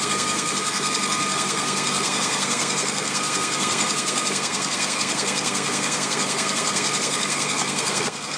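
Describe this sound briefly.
Helicopter engine and rotor noise heard from inside the cabin in flight.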